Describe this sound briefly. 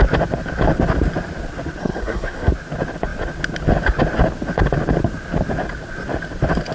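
Mountain bike clattering over a bumpy dirt forest trail, picked up by a head-mounted camera: a continuous jumble of small knocks and rattles with a low rumble, wind on the microphone and a steady high whine.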